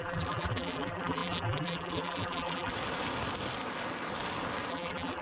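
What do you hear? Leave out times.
Handheld kitchen torch burning with a steady hiss as its blue flame sears a slice of chashu pork.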